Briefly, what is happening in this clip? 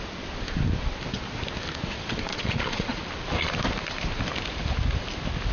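A horse's hoofbeats on a soft arena surface as it canters past.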